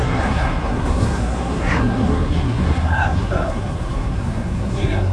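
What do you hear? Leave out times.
Steady street traffic noise with a low rumble, with brief snatches of voices in the background.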